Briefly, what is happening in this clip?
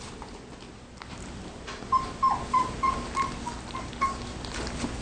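Stabyhoun puppy whimpering in short, high squeaks.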